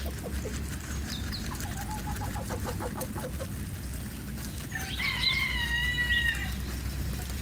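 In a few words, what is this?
chicken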